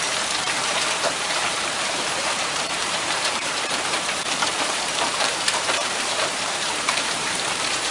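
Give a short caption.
Hail and rain falling on a car.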